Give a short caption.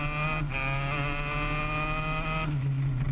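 Racing go-kart engine heard up close from on board, pitch climbing steadily through the straights and falling off sharply each time the driver lifts for a corner, several times over.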